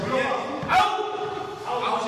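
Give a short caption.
A volleyball being struck by hands and bouncing on a hardwood gym floor: sharp slaps and thuds many times, with players' voices and shouts echoing in the gym hall.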